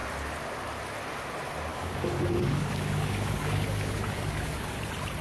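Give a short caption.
Steady outdoor background hiss.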